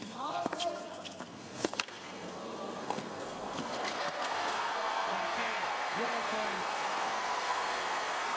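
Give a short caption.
A long tennis rally.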